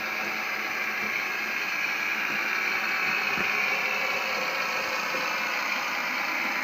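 Märklin H0 model railbus of the DB series 724 (ex-VT 95.9) running along the track: a steady mechanical whirr from its motor, gears and wheels, growing a little louder as it comes closer.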